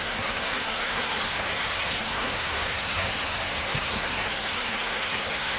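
A small mountain brook flowing, a steady even rush of water.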